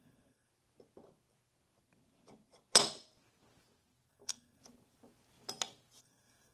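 Metal handwheel being fitted onto the crossfeed shaft of a Cincinnati No. 2 tool and cutter grinder and tightened with a hex key. About two and a half seconds in comes one sharp metallic clank that rings briefly, and lighter metal clicks follow twice more near the end.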